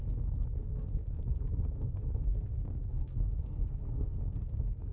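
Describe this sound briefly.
Wood fire burning in a fireplace: a steady low rumble of the flames with sharp crackles and pops from the burning logs at irregular intervals.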